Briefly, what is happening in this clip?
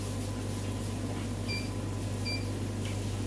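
Keypad beeps of a Cornley K-Lite 3 electrolyte analyser as quality-control target values are keyed in: short high beeps, one per key press, coming in quick groups of two to four, over a steady low hum.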